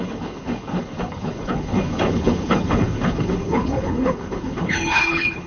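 Steam tank engine chuffing as it moves off, an even beat of about three steam exhausts a second with hiss. Near the end a brief burst with steady tones comes in, followed by a held tone.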